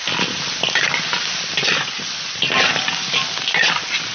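A metal spatula scraping and turning fried pork ribs, onion and dried chillies in a sizzling wok, with a scrape about once a second.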